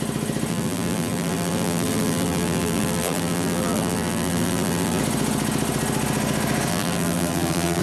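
Hand grinder with a dull bit smoothing the exhaust port of a Harley shovelhead cylinder head: a steady, fast-pulsing grinding run that grows a little stronger in the last couple of seconds.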